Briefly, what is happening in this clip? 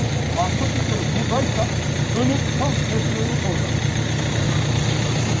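A vehicle engine idling steadily.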